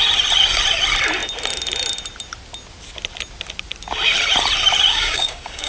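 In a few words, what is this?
fishing reel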